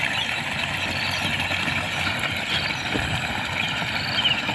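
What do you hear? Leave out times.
Open-field ambience.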